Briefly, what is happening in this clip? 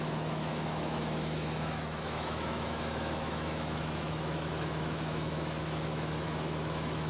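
Cessna light aircraft's piston engine and propeller heard from inside the cabin in steady flight: a constant low drone over a loud rush of air.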